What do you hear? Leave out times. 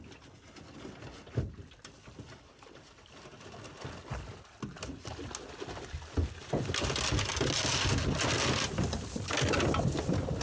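A cast net full of sábalo fish being hauled into an aluminium boat, with knocks of net and fish against the hull.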